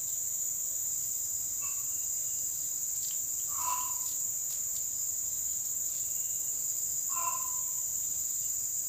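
A steady high-pitched drone of forest insects, with three short, faint calls about one and a half, three and a half and seven and a half seconds in.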